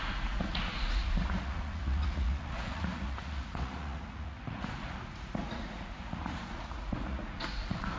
Central Area, Cluj-Napoca, Rumänien - Cluj, old catholic church
Inside the oldest church of the town. The sounds of steps, breathes and some coughing reverbing in the silent big hall.
international city scapes - topographic field recordings and social ambiences